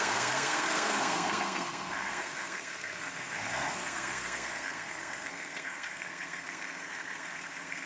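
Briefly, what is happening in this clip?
A four-wheel-drive wagon's engine revving up and down in repeated bursts as it struggles up a muddy slope, its wheels spinning in the mud.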